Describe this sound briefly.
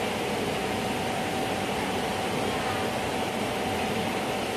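Steady machine blowing noise with a faint constant hum.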